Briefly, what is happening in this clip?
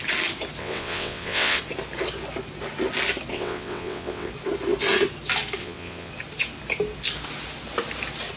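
Mouth sounds of wine tasting.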